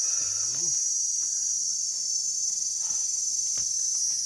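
Steady, high-pitched drone of a forest insect chorus, with a few faint taps.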